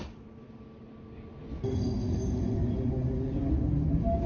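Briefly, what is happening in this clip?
A tram running along the rails.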